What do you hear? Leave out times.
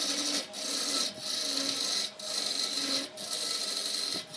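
Hand-held turning tool cutting a spinning glued-up wood vessel on a lathe.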